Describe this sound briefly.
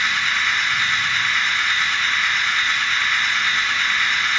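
Sound-fitted Hornby class 08 diesel shunter model playing its diesel engine sound steadily through its small onboard speaker as it runs slowly along the track.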